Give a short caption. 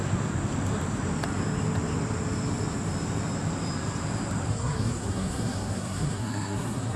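Twin 70 mm electric ducted fans of a radio-controlled Boeing 737 MAX model jet heard from a distance as it flies overhead: a steady rushing noise, with a constant thin high tone over it.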